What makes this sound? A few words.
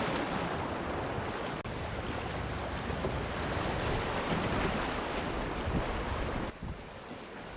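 river rapids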